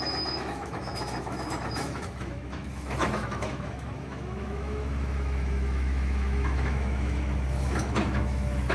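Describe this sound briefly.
Kobelco SK200-8 hydraulic excavator, with its four-cylinder turbo diesel engine running, travelling on its steel tracks, with repeated clanks and knocks from the track links and undercarriage.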